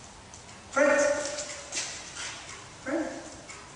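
A dog barks twice in a reverberant hall: one loud bark about a second in, and a softer one near the three-second mark.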